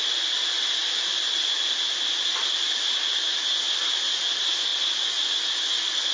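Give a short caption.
Steady hiss with a constant high-pitched whine, the recording's own background noise.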